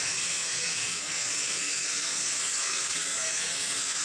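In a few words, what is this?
carpet extractor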